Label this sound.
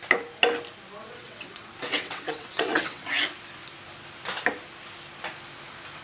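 stirring spoon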